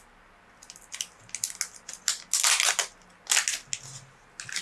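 Plastic LEGO parts bag being opened: crinkling plastic in a run of short bursts, the loudest a little past halfway through.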